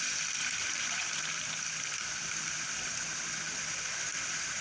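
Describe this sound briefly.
Liquid nitrogen boiling with a loud hiss in a metal tin as a room-temperature plastic X-Wing miniature is dipped into it.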